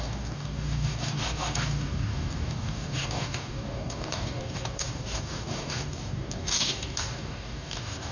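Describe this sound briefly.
Hand handling noise.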